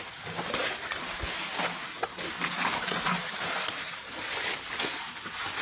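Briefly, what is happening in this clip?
Leaves and undergrowth rustling and crackling, with scraping and rubbing as the phone brushes right against an elephant's skin; many small snaps and crackles throughout.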